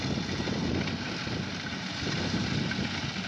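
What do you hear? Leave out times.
Kubota DC70Plus rice combine harvester's diesel engine and threshing machinery running steadily as it cuts rice.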